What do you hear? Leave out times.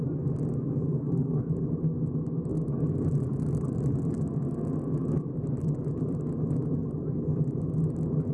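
Subaru rally car's flat-four engine pulling hard at high revs, heard from inside the cabin at speed on a gravel stage, with a hiss of gravel and tyre noise that comes and goes.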